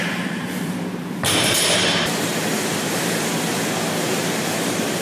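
Loaded barbell with bumper plates lowered from a deadlift and landing on the gym floor about one and a half seconds in: one heavy impact with a short rattle that dies away within about a second. A steady low hum runs underneath.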